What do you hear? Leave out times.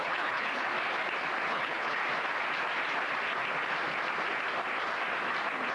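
Live theatre audience applauding steadily.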